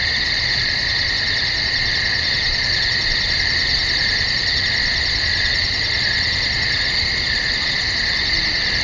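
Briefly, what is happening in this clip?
Night insect chorus of steady, shrill trilling.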